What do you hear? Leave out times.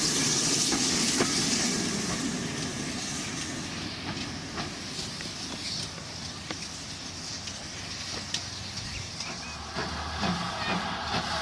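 A GWR steam locomotive working a passenger train past at close range.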